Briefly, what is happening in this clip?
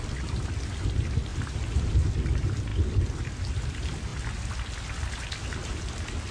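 Dark soft drinks poured from plastic bottles into thin plastic cups, a dense crackling patter of liquid, over a steady low rumble.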